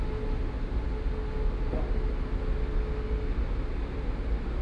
Taichung Station - Next to the station
Station broadcast messages, Railway Construction, Birdsong, Zoom H4n + Soundman OKM II
Dong District, Taichung City, Taiwan